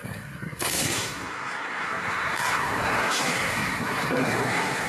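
Parachute firework tube firing its shot with a sharp bang about a second in, followed by a fainter pop a couple of seconds later. A rushing wind noise on the microphone builds behind them.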